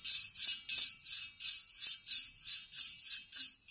Sound effects > Objects / House appliances
Metal Objects – Scraping and Rubbing Sounds
This snippet features various metal objects being scraped and rubbed together, recorded with an older mobile phone. The lo-fi quality captures a raw, abrasive texture, with sounds reminiscent of a grater, followed by sharp, repetitive tic-tic-tic sounds as a metal rod strikes another object. Perfect for adding harsh, industrial details or irritating background noise to your projects.